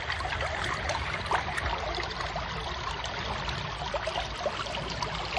Sound effects > Natural elements and explosions
iPhone 16 stereo recording of creek